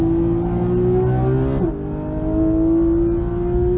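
Porsche 911 GT3 RS's naturally aspirated 4.0-litre flat-six under hard acceleration, heard from inside the cabin: the engine note climbs, drops sharply at a quick upshift about two seconds in, then climbs again.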